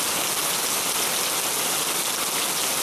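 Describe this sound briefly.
An even, steady hiss with no distinct knocks or clinks.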